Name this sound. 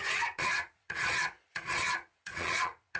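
file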